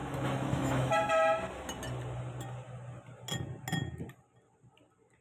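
A motor vehicle's engine running, with a brief horn toot about a second in, then a few clinks of a spoon against a bowl before the sound drops away to near silence.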